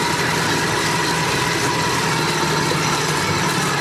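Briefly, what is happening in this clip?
Propeller of a homemade electric outboard, a 24–48 V permanent-magnet DC motor driving an old Suzuki outboard's lower unit, running at about half throttle and churning water in a test barrel: a steady, loud frothing splash with the motor and gears' even whine running through it.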